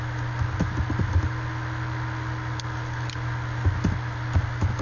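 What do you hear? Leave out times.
Computer keyboard keys and mouse buttons clicking in two short bursts, with a number being typed into a CAD dimension box, over a steady low background hum.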